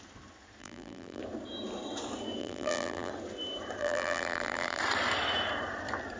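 A motorcycle comes up a gravel lane and passes close by, its engine and tyre noise rising to a peak about four and a half seconds in and then fading. Its horn gives two short toots, about two and a half and three and a half seconds in.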